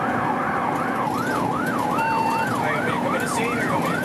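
Fire engine's siren in a fast yelp, sweeping up and down about three times a second, heard from inside the cab over the engine's steady drone and road noise. A short beep sounds about two seconds in.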